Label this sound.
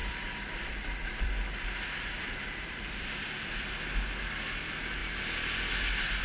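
kart engine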